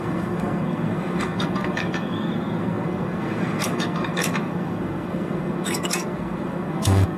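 A steady low hum with scattered sharp clicks and light clinks, a few at a time, and a heavier knock with a low thump near the end.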